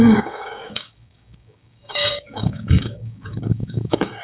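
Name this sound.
fork on plate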